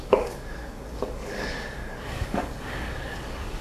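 Knife cutting raw chicken breast on a plastic cutting board: a light tap of the blade on the board about a third of a second in, then a couple of fainter ticks over low room noise.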